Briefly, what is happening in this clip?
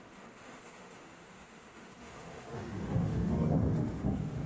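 Rolling thunder in several long, low rumbles.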